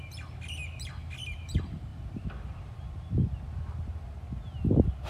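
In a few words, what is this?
birds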